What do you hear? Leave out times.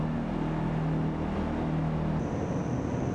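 Robotic sand-milling cell running: a loud, steady hiss of machine noise.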